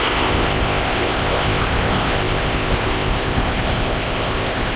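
Steady rush of a fast-running river in high water, an even noise with no let-up.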